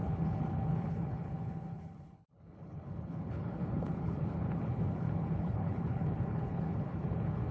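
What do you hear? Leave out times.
Steady in-flight cabin noise of a Boeing 777-200.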